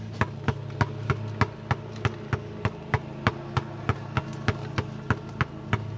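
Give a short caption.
Basketball dribbled hard on asphalt.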